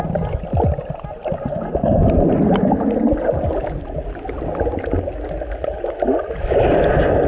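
Churning, bubbling water heard underwater, with scattered clicks and a low rumble. A busier burst of bubbling comes near the end.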